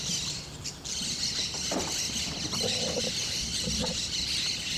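Steady high-pitched insect chorus outdoors among trees, with a few short bird chirps about two seconds in and again a little before four seconds in.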